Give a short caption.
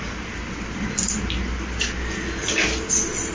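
A few scattered light clicks and knocks from a plastic jar of coarse salt and its screw lid being handled and set down, over a faint steady low hum; the firmest knock.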